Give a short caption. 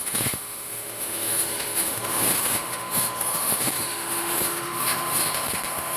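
Backpack brush cutter's small engine running at high revs while its cutting head sweeps grass down to the soil.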